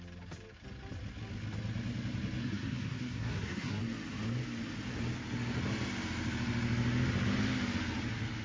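Maserati A6GCS Barchetta's 2.0-litre straight-six racing engine running with the bonnet open, its throttle worked by hand at the carburettors. It grows louder after about a second, then its revs rise and fall in repeated blips.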